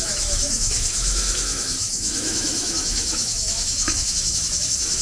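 Insects shrilling steadily in a high, even, finely pulsing buzz, with a low rumble underneath.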